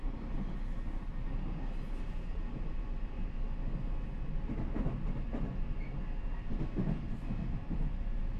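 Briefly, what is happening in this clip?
Odakyu 5000 series electric train with a Mitsubishi SiC VVVF inverter, heard from inside the car running between stations: a steady rumble of wheels on rail.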